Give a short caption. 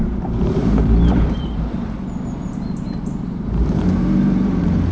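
Small boat outboard motor running, its note rising and falling several times as the throttle is opened in short spurts of power for low-speed manoeuvring.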